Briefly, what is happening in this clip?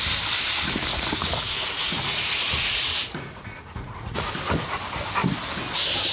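Garden hose spray nozzle hissing as a jet of water hits a dog and the grass.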